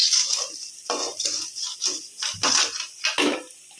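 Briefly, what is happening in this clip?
Crumb-coated bread pieces sizzling in hot oil in a kadai, while a perforated metal ladle knocks and scrapes against the pan several times as the fried pieces are lifted out.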